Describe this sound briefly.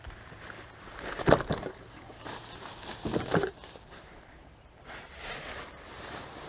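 Plastic bags and loose rubbish crinkling and rustling as gloved hands rummage through a plastic wheelie bin.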